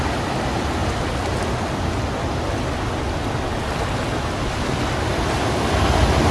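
Ocean surf breaking and washing onto the shore, a steady rushing noise with a low rumble that swells louder about five and a half seconds in.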